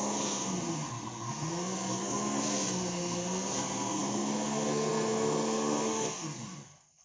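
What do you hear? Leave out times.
Flexible-shaft rotary tool running, its motor pitch sagging briefly again and again as the bit is pressed against the alternator rotor to grind off the adhesive beside the winding.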